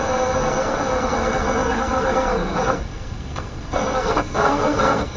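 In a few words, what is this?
RC car motor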